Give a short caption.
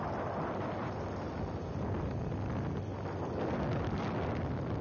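Heavy wind rumble buffeting the microphone of a moving motor scooter, with the scooter's engine running steadily underneath.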